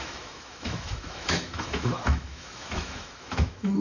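Scattered clacks and knocks, with a heavier thump a little over two seconds in, as a folding bathroom door is opened.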